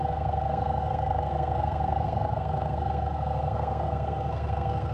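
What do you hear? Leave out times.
A motor running steadily: an even hum with a fast, regular pulsing rumble underneath, unchanging throughout.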